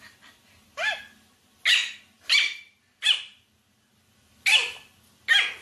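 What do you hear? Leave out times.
A small puppy yapping.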